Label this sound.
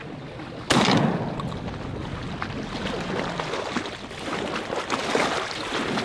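gunshot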